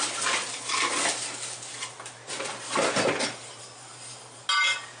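Metal suspension brackets for front airbags being handled out of their box: scattered knocks and rustles, then a bright ringing metal clank near the end as the pieces knock together.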